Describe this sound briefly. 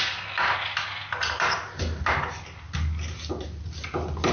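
Phillips screwdriver turning screws out of a pressure washer's plastic handle by hand: scattered small clicks and ticks of metal on plastic.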